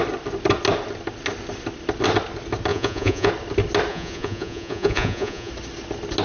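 Irregular small clicks, taps and knocks of metal parts and a screwdriver being handled against a turntable's metal chassis as a part is fitted back in place.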